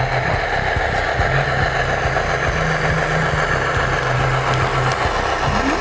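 Sound decoder in an HO-scale Athearn SD90MAC-H model locomotive playing a diesel prime-mover sound that runs steadily as the locomotive rolls past. It drops away near the end.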